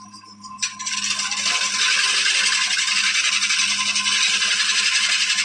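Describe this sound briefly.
A woodworking machine cutting wood.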